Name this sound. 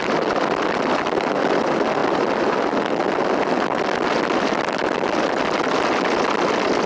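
bicycle wind noise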